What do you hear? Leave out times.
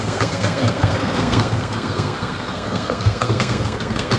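Hornby Class 4F OO gauge model locomotive running along layout track on its test run after repair: a faint, steady motor hum with light clicking from the wheels on the rails.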